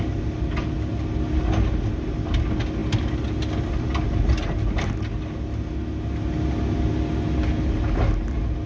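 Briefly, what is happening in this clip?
Volvo ECR88D compact excavator working: its diesel engine runs steadily under hydraulic load, and the engine note drops back a couple of times. Scattered knocks and scrapes come from the bucket digging.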